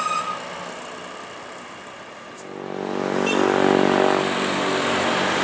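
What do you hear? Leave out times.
Heavy diesel trucks and cars passing one after another on a highway climb, their engines swelling and fading as each goes by, with one engine labouring under load. Short horn beeps sound now and then.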